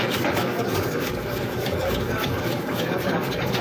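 Light scratching and rustling with a few faint clicks as a small brush scrubs the RAM slot and board inside an open desktop PC case.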